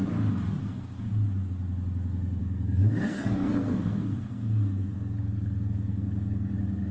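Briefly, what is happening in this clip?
2009 Dodge Challenger R/T's 5.7-litre Hemi V8 running through its exhaust, idling steadily and revved in short blips several times.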